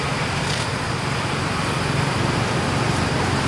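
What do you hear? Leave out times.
Steady outdoor background noise: an even hiss with a low hum beneath it and a couple of faint clicks.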